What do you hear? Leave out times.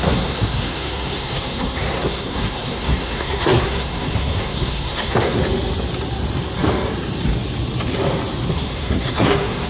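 Early replica steam locomotive hissing steam.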